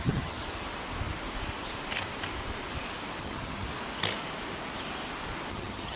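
Steady outdoor background hiss, with a low thump near the start and a few faint clicks about two and four seconds in.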